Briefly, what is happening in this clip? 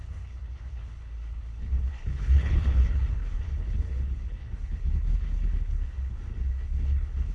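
Four-wheel-drive vehicle's engine rumbling low and steady as it crawls over rock ledges.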